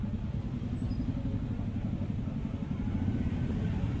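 Street traffic of motor scooters and cars in a slow queue close by: a steady low engine rumble.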